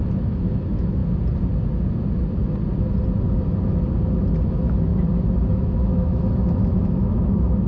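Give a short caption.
Airbus A320 engines and cabin noise heard from a window seat while the jet taxis onto the runway.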